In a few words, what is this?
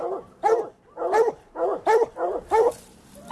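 dog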